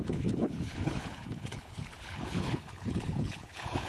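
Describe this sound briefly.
Muddy water splashing and pouring as a plastic bucket scoops it up and throws it out of a shallow ditch, again and again, with wind rumbling on the microphone.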